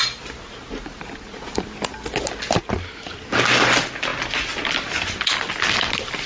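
Scattered clicks and knocks, then short rustling stretches, from handling things at close range.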